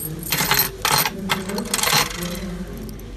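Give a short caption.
Metal key blanks and chrome keychains with split rings clinking and jangling as they are picked up and shifted about in a pile.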